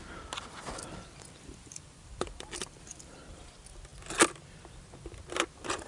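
A plastic bottle being handled while small items are put into it: quiet scraping with a few short clicks and knocks, the sharpest about four and a half seconds in.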